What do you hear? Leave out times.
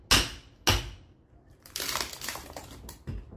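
Sledgehammer striking a steel splitting chisel driven into a caviúna log.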